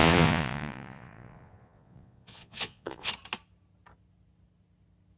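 A single shot from a Savage Trophy Predator Hunter bolt-action rifle in .243 Winchester: a sharp report that rings out and dies away over about two seconds. About two seconds in comes a quick run of metallic clacks as the bolt is worked to eject the spent case, then one small click a moment later.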